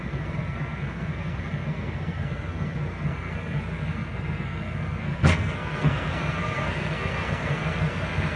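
Volvo crawler excavator's diesel engine running steadily under load as the machine tracks up onto a lowbed trailer. A single sharp knock comes about five and a half seconds in.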